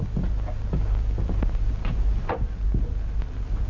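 Footsteps and shuffling of several men walking in through a doorway: irregular light knocks and scuffs, the loudest a little past halfway. Under them runs the steady low hum of an early-1930s film soundtrack.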